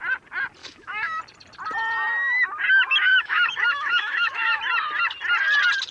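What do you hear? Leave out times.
A flock of birds calling: a quick run of short, separate honking calls.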